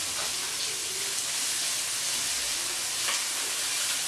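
Freshly chopped onions sizzling in hot oil in a stainless-steel kadai: a steady frying hiss. A few light scrapes come from a wooden spatula stirring them against the steel pan.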